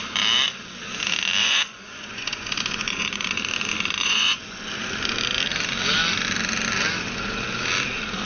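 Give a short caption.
Several small moped engines running and revving together, a dense buzz whose pitch rises and falls as throttles are worked.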